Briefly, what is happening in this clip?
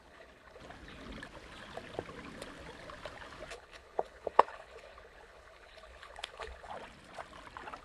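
Shallow rocky stream running steadily.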